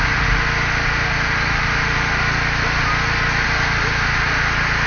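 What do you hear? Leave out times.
Steady outdoor background hiss with a faint buzzing hum and no voices.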